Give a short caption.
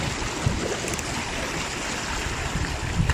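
Heavy sea surf washing against the rocks, with wind buffeting the microphone in low gusts.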